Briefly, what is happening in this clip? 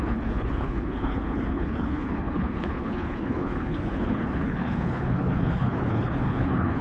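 Steady low rumble of a car ferry's engines and machinery under way, growing gradually louder over the span.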